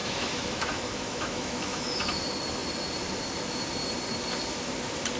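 Steady background hum and hiss with a thin high whine through the middle, and a few faint clicks of a bolt being fitted into a bracket.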